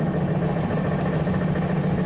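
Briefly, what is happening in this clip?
Steady low hum and running noise inside the cabin of a ZiU-682G trolleybus, with a few faint clicks.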